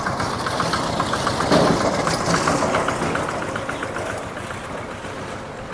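Single-cylinder diesel engine of a two-wheel walking tractor towing a trailer, chugging in a rapid even beat as it passes and then fading as it moves away. A brief louder sound comes about one and a half seconds in.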